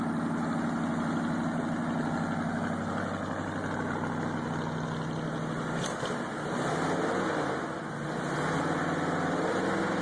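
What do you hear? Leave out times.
A 1974 Ford F-100's 360 cubic inch big-block V8 crate engine, breathing through true dual exhausts with glasspack mufflers, fires up and settles into a steady idle.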